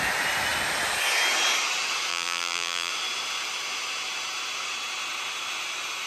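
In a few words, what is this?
circular saw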